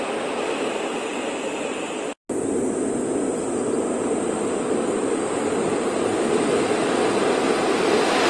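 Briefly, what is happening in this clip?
Wind on the microphone.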